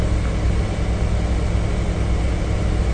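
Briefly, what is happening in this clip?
Steady low hum of background room noise, with no other sound standing out.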